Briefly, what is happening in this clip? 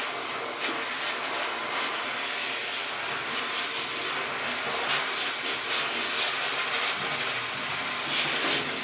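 Corded electric dog clippers running steadily as they shave through a Husky's thick coat, with a few short, louder rasps as the blade bites into the dense fur.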